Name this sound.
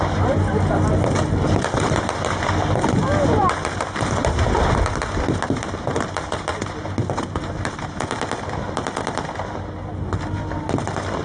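gunfire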